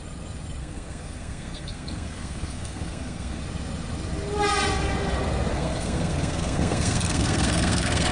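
Indonesian diesel-electric passenger locomotive approaching and passing close by. It sounds its horn in one blast about halfway through and a shorter blast near the end. The engine and the wheels on the rails swell to their loudest as it comes alongside.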